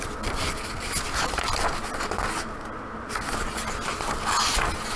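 Paper pages of a poetry zine being handled and turned, rustling, with a few sharper crinkles.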